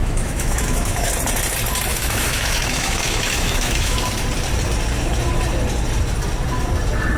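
Shopping cart being pushed along, its wheels and wire basket rattling steadily over the store floor.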